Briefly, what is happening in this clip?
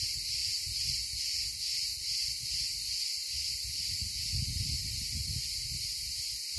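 Insects chirring steadily in a high, finely pulsing drone.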